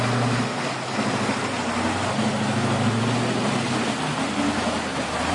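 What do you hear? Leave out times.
Off-road vehicle engine running and revving.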